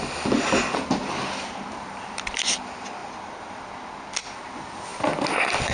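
Cardboard DVD box set being handled and opened, its panels folding open: scattered cardboard rustles and scrapes, a few light clicks, and one sharp click a little past the middle.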